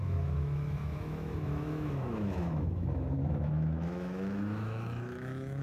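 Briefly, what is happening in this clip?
Historic competition cars' engines, heard in several short clips cut together. They rev hard, and their pitch climbs and falls again and again as the throttle is blipped and the cars pull away and pass.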